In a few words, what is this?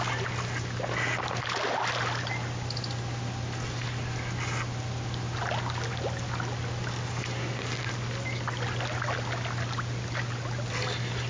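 fish splash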